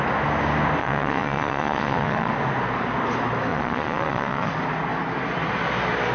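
Handheld heat gun blowing steadily at a car's rear window, heat-shrinking window tint film onto the glass; a steady rushing hiss with a low motor hum at first.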